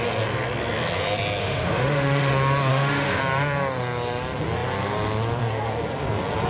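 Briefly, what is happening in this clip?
Several vintage motocross motorcycles racing, their engines revving up and down over and over, overlapping one another.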